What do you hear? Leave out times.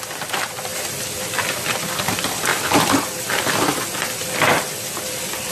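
Plastic bag of frozen jumbo shrimp crinkling and rustling as it is handled and opened.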